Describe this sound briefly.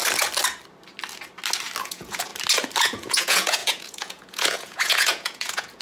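Long yellow latex twisting balloon being inflated and handled: rushing air in stretches, with many irregular rubbery squeaks and rubs of hands on the latex.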